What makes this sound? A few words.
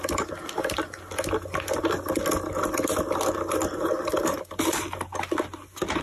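die-cutting machine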